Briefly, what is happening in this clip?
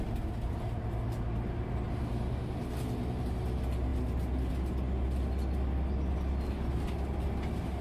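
Scania OmniCity bus's diesel engine heard from inside the saloon while the bus drives, its drone rising and falling in pitch with low rumbling swells as it pulls away and accelerates several times.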